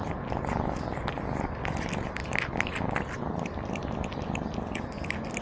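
A cat purring steadily, picked up very close by a camera the cat is wearing, with scattered light clicks and rustles over it.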